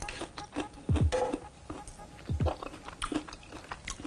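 A person chewing a bite of battered, deep-fried artichoke, with irregular soft clicks and small mouth noises.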